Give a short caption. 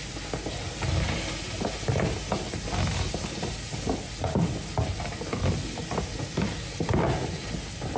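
Catfish pieces sizzling as they fry in oil in a kazan, a steady loud hiss.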